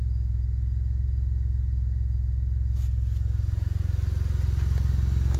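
Ford F-150 2.7L twin-turbo EcoBoost V6 fitted with a Bullet Performance muffler, idling steadily as heard from inside the cab, a deep, low drone. A short click sounds near the end.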